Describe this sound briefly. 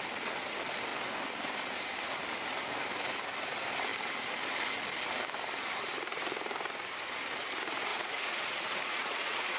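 CMV-22B Osprey tiltrotor, its twin turboshaft engines and proprotors running at high power as it lifts off the flight deck and climbs away. A loud, steady rotor and turbine noise.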